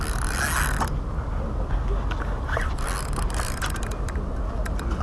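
Spinning fishing reel and tackle handled close to the microphone: irregular mechanical clicks and rubbing over a steady low rumble, with a bunch of quick clicks about two and a half seconds in.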